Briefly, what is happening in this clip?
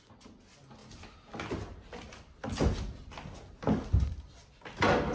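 Footsteps going down wooden stairs.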